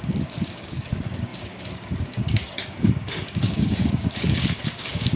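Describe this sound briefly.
Thin plastic courier bag crinkling and rustling as it is pulled open by hand, with many dull low thumps from the handling.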